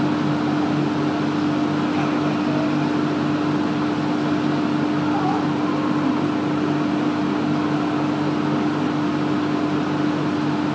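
Steady machine hum: one constant low tone under an even hiss, unchanging throughout.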